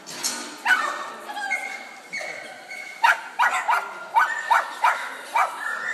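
A dog barking: one bark about a second in, then a quick run of about seven short, high barks, roughly two a second.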